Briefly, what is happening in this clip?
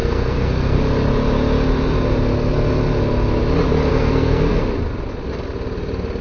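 BMW G310GS motorcycle's single-cylinder engine running under way.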